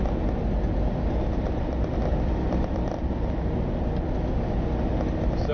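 Steady low engine and road noise inside the cab of a moving semi truck.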